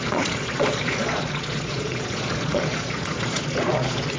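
Rice simmering in chicken stock, bubbling in a pan while a wooden spatula stirs it, with a few soft scrapes and knocks.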